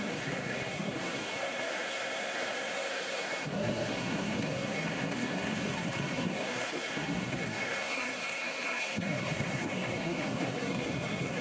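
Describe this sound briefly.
General Electric J79 jet engine of the Hellfire Freightliner jet truck running in place with its afterburner flames lit.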